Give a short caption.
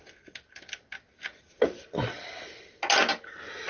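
Irregular metallic clicks, clinks and scraping of a wrench and steel linkage parts being worked on a Case Ingersoll garden tractor's travel control lever linkage, with no steady rhythm.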